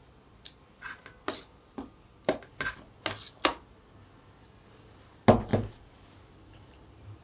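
Metal tongs and utensils clicking and knocking against a stainless steel bowl and plate while chicken pieces are worked into thick batter, in short scattered taps with one louder, deeper knock about halfway through.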